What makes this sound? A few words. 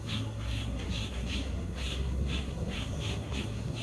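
chirping wildlife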